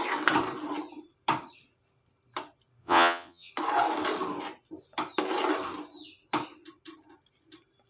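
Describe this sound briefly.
A metal spoon stirring thick semolina kesari in a metal kadai, scraping and knocking against the pan in a series of separate strokes, about eight in all.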